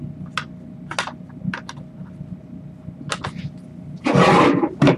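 Hard plastic graded-card cases clicking and knocking against each other as they are handled and stacked: a few sharp separate clicks, then a louder half-second sliding scrape a little after four seconds, and one more click near the end.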